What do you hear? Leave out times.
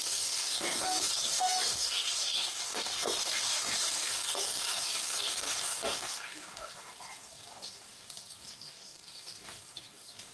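Metal pots and utensils clinking.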